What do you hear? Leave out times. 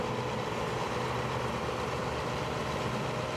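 New Holland 8060 combine harvester cutting barley.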